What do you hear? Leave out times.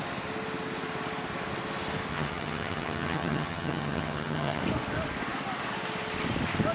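Construction-site noise during a wet concrete pour.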